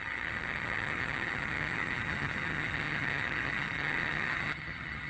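Steady industrial plant noise on an open rooftop, a continuous rushing din with no distinct machine rhythm, that drops to a lower level about four and a half seconds in.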